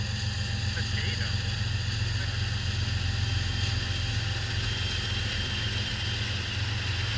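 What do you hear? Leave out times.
BNSF freight train passing close by.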